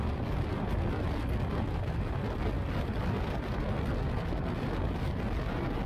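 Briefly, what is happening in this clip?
Open-cockpit Phoenix kit car with a Yamaha R1 motorbike engine driving at speed on track, heard from the cockpit: a steady rush of wind and road noise with no distinct engine note or sudden sounds.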